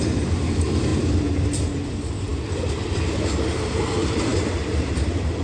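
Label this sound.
passenger train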